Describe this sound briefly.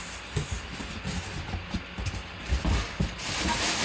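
Cardboard box flaps pulled open and a football helmet in a plastic bag lifted out.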